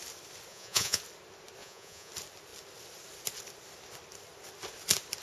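Footsteps on a dry spruce-forest floor of needles and twigs, with sharp twig snaps and cracks. The loudest is a pair just under a second in, then another crack, then a quick cluster near the end.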